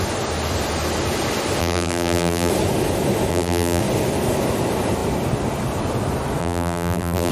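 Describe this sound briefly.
Ocean surf breaking and washing up onto a sandy beach.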